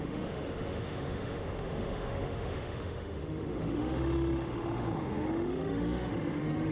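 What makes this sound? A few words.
motorcycle engine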